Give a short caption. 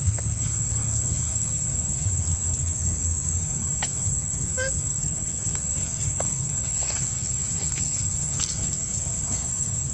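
Steady high-pitched drone of insects, crickets or cicadas, with a few faint short chirps now and then.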